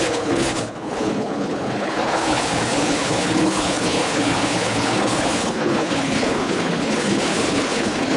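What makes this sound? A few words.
race car engines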